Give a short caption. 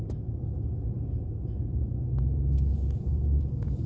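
Car engine and road noise heard from inside the cabin while driving slowly.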